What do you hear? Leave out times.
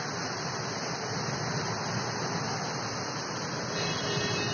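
Storm rain and wind making a steady rushing noise.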